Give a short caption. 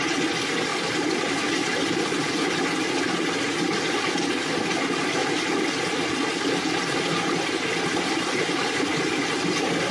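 Steady rushing sound of running water, unchanging in level.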